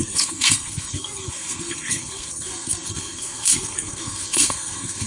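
A hand mixing rice flour into water in a steel bowl, making faint wet stirring sounds. A few sharp clicks against the bowl come through it, the loudest a little past halfway.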